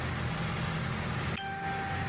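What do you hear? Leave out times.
Inside a moving truck's cab: the engine running steadily under loud road noise, cutting in abruptly a moment in.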